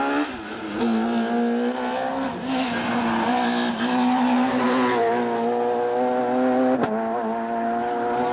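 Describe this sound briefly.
Rally car engine running at high revs, its pitch held nearly level for long stretches and broken by brief drops at gear changes a few times.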